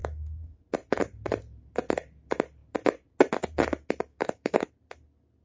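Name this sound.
clicking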